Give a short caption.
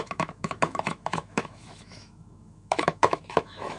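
Sticky pink glue slime being stirred and squished in a plastic bowl, making irregular wet clicks and crackles.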